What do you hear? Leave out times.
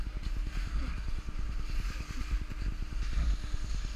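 Wind rumbling unevenly on the camera microphone during a downhill ski run, with the skis hissing and scraping over the snow.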